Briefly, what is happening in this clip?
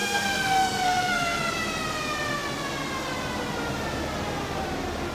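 Gen6 Camaro SS coasting down on a chassis dyno after a power pull.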